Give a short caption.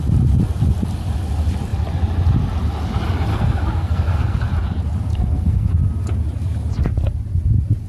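Quantum 614 power wheelchair driving on concrete: its electric drive motors running and solid tyres rolling, with wind buffeting the microphone.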